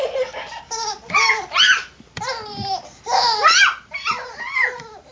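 Baby laughing hard in a string of short, high-pitched bursts of laughter with brief gaps between them.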